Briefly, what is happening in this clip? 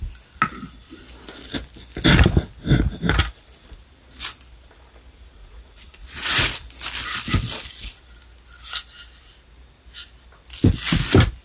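Woodblock carving tool cutting into a wooden block, in several short, rough runs of strokes with pauses between them.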